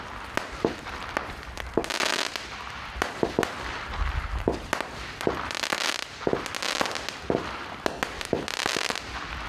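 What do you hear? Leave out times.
Magnum Series Moon Cake firework cake firing shot after shot: many sharp pops and bangs.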